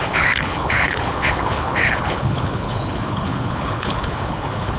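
Small blade scraping the bowl of a carved wooden spoon in short rhythmic strokes, about two a second, which stop a little over two seconds in. A single sharp click follows near the end.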